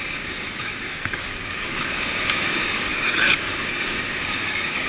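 Churning whitewater rushing steadily in the recirculating current below a man-made weir, with a brief louder splash about three and a half seconds in.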